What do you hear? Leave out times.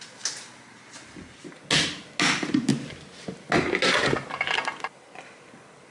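Plastic Greek-yogurt strainer container being handled: irregular clicks and knocks of its clip-on lid and plastic parts set on and pressed against a counter.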